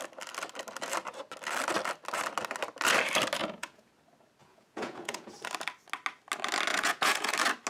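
Clear plastic packaging insert scraping and crinkling against the cardboard as it is slid out of a Funko POP! box, in a run of short bursts, loudest about three seconds in. After a pause of about a second, the thin plastic tray crackles and rubs as the vinyl figure is worked out of it.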